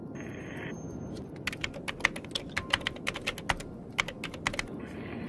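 Rapid, irregular computer-keyboard typing clicks lasting about three and a half seconds. A short burst of hiss comes just before them and another just after.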